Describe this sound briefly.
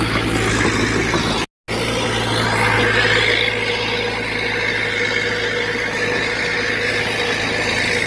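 Small crawler bulldozer's diesel engine running steadily while the machine pushes soil.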